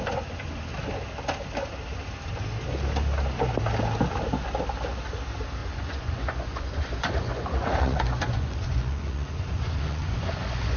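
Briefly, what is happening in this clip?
Heavy diesel earthmoving machinery at work.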